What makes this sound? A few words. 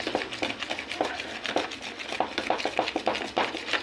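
spoon stirring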